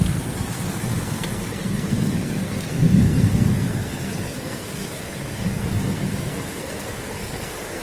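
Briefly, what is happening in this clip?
Strong gusty cyclone wind buffeting the microphone.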